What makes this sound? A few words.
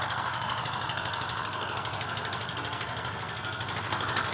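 boat engine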